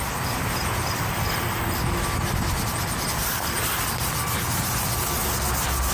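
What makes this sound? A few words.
rag rubbing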